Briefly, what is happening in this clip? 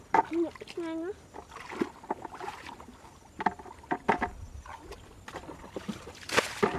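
Hands splashing and sloshing in shallow muddy water in irregular bursts.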